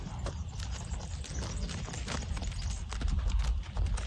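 Goat hooves tapping and scuffing irregularly on dry, stony ground as two goats jostle in play, with faint scattered clicks and knocks. A sharper knock comes right at the end.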